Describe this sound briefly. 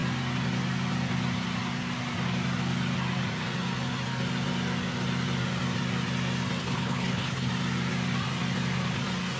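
Gas-engine pressure washer running steadily, with the noise of its high-pressure water spray hitting concrete.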